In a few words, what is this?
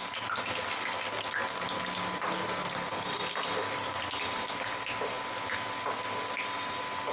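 frying onions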